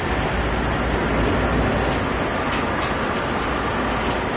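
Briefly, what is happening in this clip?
Hongxin HX2000-1000 horizontal grinder running, a steady, dense noise as it grinds waste boards and pallets into chips.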